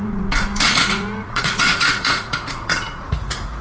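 A man humming a note for the first second or so, over a quick, irregular run of short clicks and scrapes that continues to near the end.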